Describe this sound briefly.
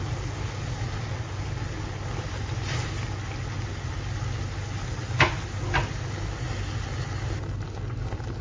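Paneer, onion and capsicum sizzling in a metal pan as they are stirred, with a few sharp clicks and a steady low hum underneath.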